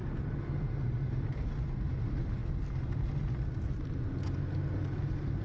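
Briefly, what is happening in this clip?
VW Vento driving at road speed on studded winter tyres over a rough washboard road: a steady engine drone under constant tyre and road rumble, with faint ticks now and then.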